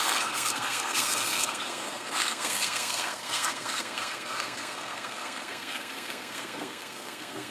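Ham steak in salsa verde sizzling and simmering in a cast iron skillet, with a spatula stirring and scraping through the sauce. The sizzle is loudest for the first couple of seconds, then eases to a steadier, quieter bubbling, with a few short scrapes or taps in the middle.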